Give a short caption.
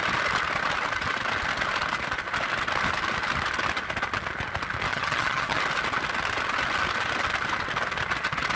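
Steady road noise of a car driving on a wet road: tyre hiss and engine noise, even throughout with no changes.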